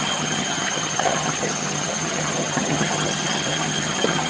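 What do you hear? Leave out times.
Insects trilling steadily in a faint, high-pitched, unbroken drone.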